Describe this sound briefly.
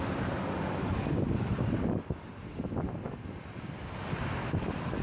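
Steady road traffic noise from a busy highway, with wind buffeting the microphone in gusts.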